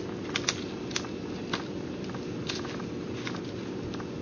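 Paper and sticky tape being handled and pressed down by hand: scattered small crinkles and ticks over a steady low hum.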